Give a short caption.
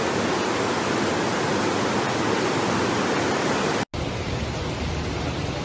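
Floodwater cascading down a flight of stairs, a dense steady rush of water.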